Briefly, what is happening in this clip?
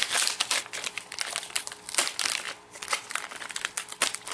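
Plastic snack wrapper of a rice cracker crinkling and being torn open, in repeated bursts with short pauses.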